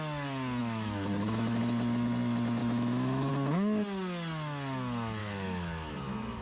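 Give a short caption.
125cc motocross bike engine running and being revved. The revs are held steady for stretches.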